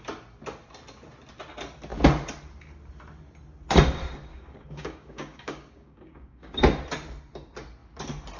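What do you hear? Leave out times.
A door fitted with a newly installed mortise lock being swung and its lock worked, its latch and bolt making a string of sharp metallic clicks and clacks at irregular intervals, a few of them much louder knocks.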